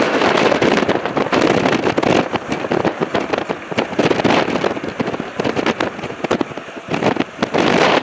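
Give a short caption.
Airbus A319 jet engines roaring at takeoff thrust as the airliner rolls away down the runway, with heavy wind buffeting on the microphone that makes the level surge and drop abruptly.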